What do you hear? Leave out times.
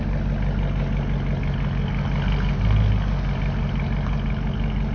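Ram 1500's 5.7-litre HEMI V8 idling steadily through a straight-piped true dual exhaust with an X-pipe and no mufflers, giving a deep, loud exhaust note.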